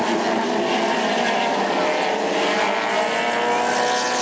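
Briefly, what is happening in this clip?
Pro Stock dirt-track race car engines racing at speed, several at once, their pitch rising and falling over and over as they lift and accelerate around the oval.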